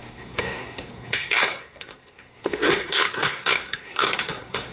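Plastic clicks and scrapes from handling a small manual food chopper packed with onion chunks, with a few sharp knocks scattered through and a short lull a little past the middle.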